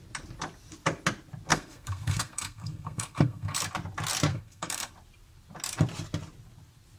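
Hand socket ratchet clicking in short, irregular runs of quick clicks, with a few sharper metal clinks, as bolts are driven in and tightened.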